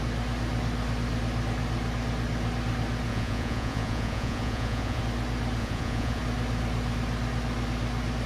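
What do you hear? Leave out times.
Brazing torch flame burning steadily as an even hiss, with a low steady hum underneath, unchanging throughout.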